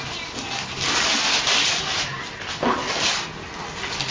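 Wrapping paper rustling and tearing as a toddler rips it off a boxed present, in rough bursts. A short squeal about three seconds in and another near the end.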